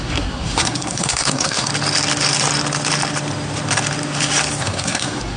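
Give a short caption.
Crinkling and rustling of a soft plastic wrapping bag as a security camera is slid out of it, with light clicks and taps of handling.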